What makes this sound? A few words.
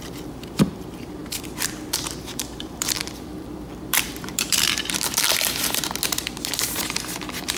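card pack wrapper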